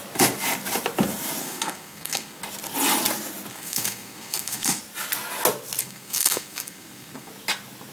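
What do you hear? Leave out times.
Fingers tapping, clicking and rubbing on the case of a Sony CMT-FX300i micro hi-fi.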